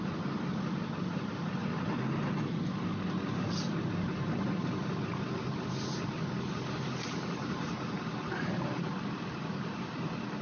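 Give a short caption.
The 1996 Ford F250's straight-piped 7.3-litre Power Stroke turbo diesel V8 is heard from inside the cab as the truck is driven up through the gears of its five-speed manual. The engine note swells under throttle and drops off sharply at each shift.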